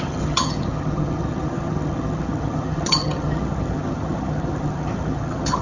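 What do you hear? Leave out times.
Eyedropper clinking against a small glass jar of diluted acrylic paint.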